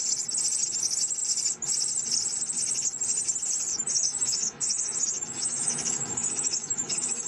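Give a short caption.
Three pearly-eyed thrasher nestlings begging for food from a parent with shrill, high-pitched squealing calls.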